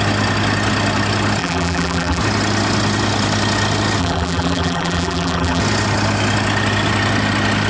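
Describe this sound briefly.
Eicher 380 tractor's diesel engine running steadily at idle.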